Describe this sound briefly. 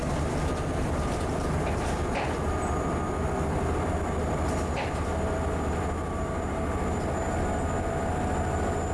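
Volvo B7TL bus's rear-mounted diesel engine running, heard inside the passenger saloon with a steady low hum, road noise and short rattles of the bodywork and fittings.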